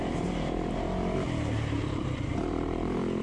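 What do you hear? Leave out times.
Dirt bike engine running hard under the rider, its note rising and falling as the throttle opens and closes along a winding trail.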